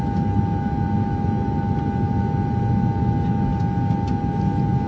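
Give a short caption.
Steady low rumble of a moving vehicle heard from inside, with a constant high whine over it.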